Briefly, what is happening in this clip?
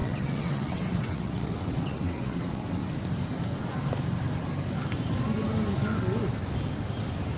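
Insects chirring steadily in one continuous high-pitched drone.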